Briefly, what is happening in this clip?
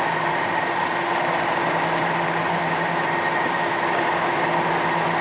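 Diesel locomotive engines of a Class 37 and a Class 56 running at idle.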